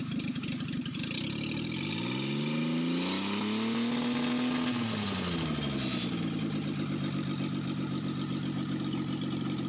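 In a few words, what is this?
engine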